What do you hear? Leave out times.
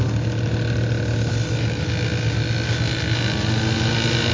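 ATV engines running flat out in a dirt drag race, their pitch rising as they accelerate.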